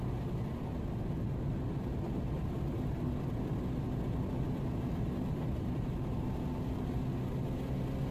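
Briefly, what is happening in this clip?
Car engine heard from inside the cabin, running hard at high revs in third gear over tyre and wind noise.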